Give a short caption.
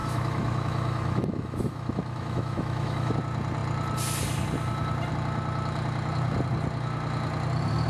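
Fire engine's diesel engine running at low speed while it reverses, its backup alarm beeping steadily at an even pace.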